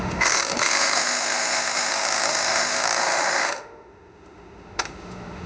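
Cordless impact driver hammering on a bolt in the pump's piston cylinder face for about three seconds, then stopping abruptly. A few light clicks from handling the tool come before it, and one more near the end.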